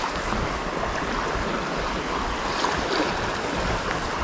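River water flowing, a faint, steady rush.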